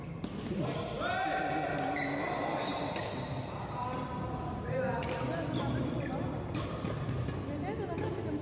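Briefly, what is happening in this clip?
Badminton rackets striking shuttlecocks in rallies, sharp pops at irregular intervals throughout, with players' voices and calls in between.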